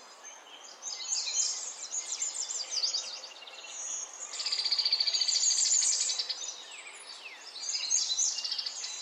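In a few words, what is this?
bird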